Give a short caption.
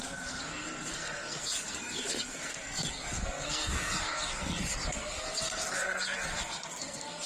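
Flock of sheep bleating, many calls overlapping one another, with several dull low thumps among them.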